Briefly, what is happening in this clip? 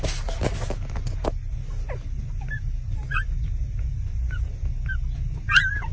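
Newborn puppies nursing on their mother.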